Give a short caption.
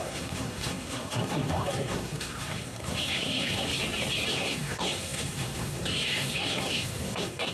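Rice sizzling in a carbon-steel wok over a high-powered jet burner as it is stir-fried: the sizzle surges in bursts each time the wok is tossed and the rice is turned.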